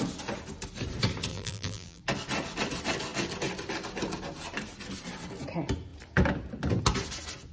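Small stiff-bristled scrub brush scrubbing hard-water deposits off a stainless steel drinking fountain, in rapid back-and-forth strokes that grow louder near the end.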